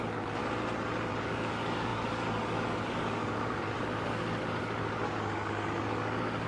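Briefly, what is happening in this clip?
Mahindra Arjun Novo 605 DI tractor's diesel engine, fitted with a modified injection pump, running steadily at an even working speed.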